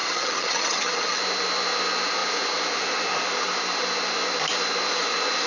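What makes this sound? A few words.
sewing machine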